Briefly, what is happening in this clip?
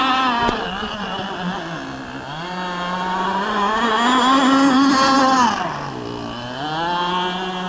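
Radio-controlled speedboat's motor whining at high speed, its pitch and loudness rising and falling with the throttle.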